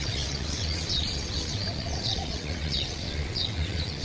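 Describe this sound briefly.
Steady low wind noise on the microphone.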